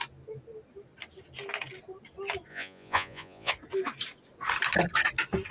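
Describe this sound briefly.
Scattered clicks and clatter of paper-craft tools handled on a desk, with a circle paper punch being pressed through paper; it doesn't cut very well.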